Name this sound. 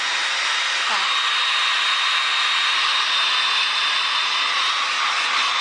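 hair dryer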